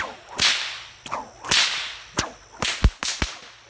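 Bullwhip cracking repeatedly as it cuts into a weed plant: a string of sharp cracks, each trailed by a swishing hiss, coming faster near the end.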